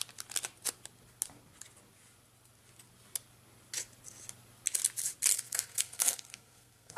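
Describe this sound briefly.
Foil trading-card booster pack wrapper crinkling in irregular bursts as it is handled in the hands.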